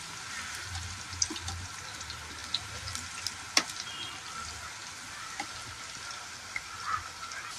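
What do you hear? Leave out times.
Namak pare dough strips deep-frying in hot oil in a steel kadai.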